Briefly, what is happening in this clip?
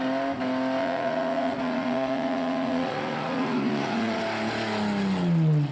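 V6 Holden Commodore doing a burnout, engine held at high revs while the rear tyres spin and squeal.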